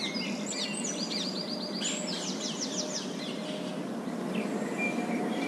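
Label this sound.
parakeet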